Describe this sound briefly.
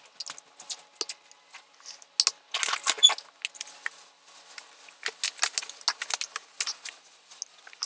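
Scattered small clicks, taps and scrapes of hand tools and metal parts being handled while reassembling a Bafang BBS02 mid-drive motor.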